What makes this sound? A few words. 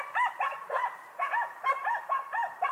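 dog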